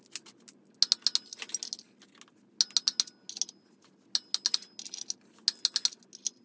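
Ratchet wrench clicking in quick runs, about five strokes' worth of rapid clicks a second or so apart, as the flex plate bolts are run down onto the crankshaft for torquing.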